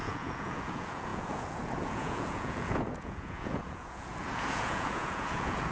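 Airbus A350-1000's Rolls-Royce Trent XWB jet engines running, a steady broad rush of jet noise with wind buffeting the microphone. The sound cuts off suddenly at the end.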